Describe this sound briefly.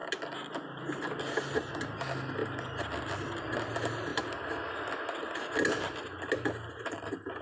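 Irregular plastic clicks, knocks and rubbing from hands working the fog lamp bulb, its socket and wiring connector into place behind the car's bumper, with a couple of sharper clicks.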